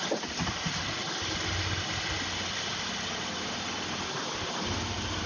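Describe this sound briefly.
Isuzu tilt tray truck's diesel engine running steadily to drive the hydraulics while the tray is moved by radio remote control, with many scattered clunks and clicks and a few short high hisses.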